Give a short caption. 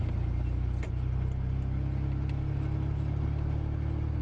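Car engine and road noise heard from inside the moving car.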